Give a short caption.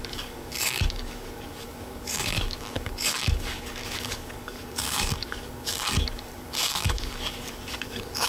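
Folding carving knife (a Flexcut Whittlin' Jack) taking scooping cuts in a small wood blank.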